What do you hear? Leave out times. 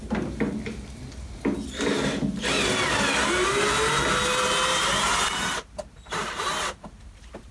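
Cordless drill-driver running in several separate bursts as screws are backed out of a wooden kitchen hood to take it apart.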